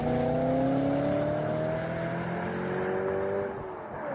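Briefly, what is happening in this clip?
BMW M3 E92's V8 at high revs with the tyres sliding as the car drifts through a bend.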